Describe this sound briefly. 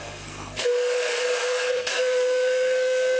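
Narrow-gauge steam locomotive's whistle blown in two long blasts.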